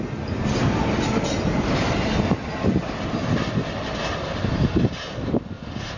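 Double-stack container cars of a freight train rolling past, steel wheels knocking and clacking over the rail joints. The sound drops a little about two and a half seconds in as the last car goes by and the train moves off.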